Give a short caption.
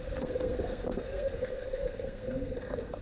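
Humpback whale calls heard underwater.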